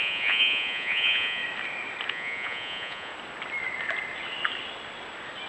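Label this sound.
birds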